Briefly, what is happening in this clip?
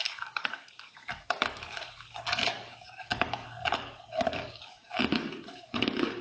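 Ice being bitten and chewed in the mouth: a dense, irregular run of crisp crunches.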